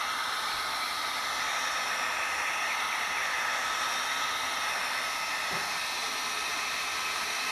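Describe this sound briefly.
Heat gun blowing hot air steadily, an even hiss with a faint steady whine, as it is moved over the face of a colour CRT to soften the bonded safety-panel layer (the cataract) for removal.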